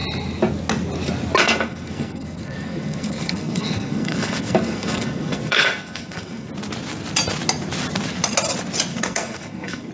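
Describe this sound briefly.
Scattered sharp clinks and knocks, a dozen or so at uneven intervals, like objects being handled and set down in a room, over a low steady hum.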